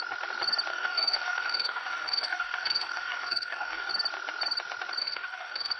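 Crickets chirping in regular pulses just under twice a second, over a steady insect drone with scattered faint clicks.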